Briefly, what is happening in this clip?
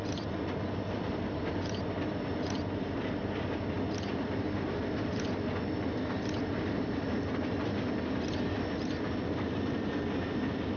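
Diesel freight locomotives approaching, their engines droning and growing steadily louder, with a string of sharp wheel clicks over the rail joints.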